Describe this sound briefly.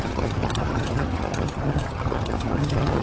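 Wind buffeting the camera's microphone as a mountain bike rolls fast down a rocky dirt trail, with the tyres crunching over gravel and the bike rattling.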